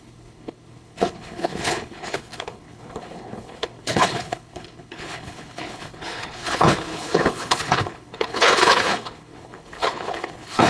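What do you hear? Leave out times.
Teeth being brushed in short stretches of rhythmic scrubbing, with a steady hiss between them.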